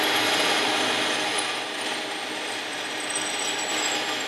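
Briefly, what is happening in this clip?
Benchtop bandsaw running and cutting lengthwise through an aluminium spar cap: a steady motor hum under the rasp of the blade in the metal.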